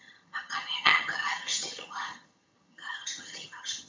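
A woman whispering close to the microphone in short breathy bursts, with a brief pause in the middle.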